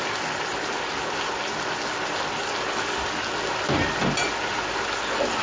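Pumpkin frying in oil in a frying pan, a steady sizzle. About three and a half seconds in, two sharp knocks of a kitchen utensil.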